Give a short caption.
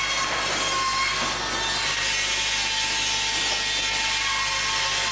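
Sawmill saw bench and machinery running with a steady loud hissing din.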